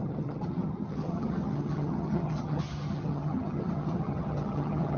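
Narrow-gauge diesel locomotive idling with a steady low drone. A brief hiss is heard about two and a half seconds in.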